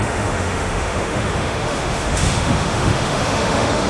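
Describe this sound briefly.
Ocean surf washing on a sandy beach, mixed with wind buffeting the microphone.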